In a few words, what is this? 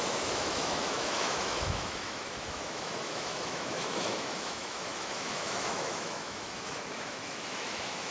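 waves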